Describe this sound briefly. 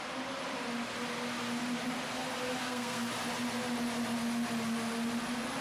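Turbocharged diesel engine of an International Harvester Pro Stock pulling tractor at full throttle, dragging the weight-transfer sled.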